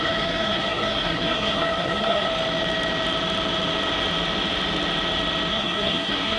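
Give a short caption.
Helicopter cabin noise in level flight.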